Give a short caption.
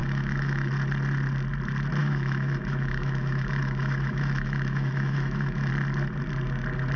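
Can-Am Maverick Trail 800 side-by-side's Rotax 800 V-twin engine running at a steady, even speed with little change in pitch.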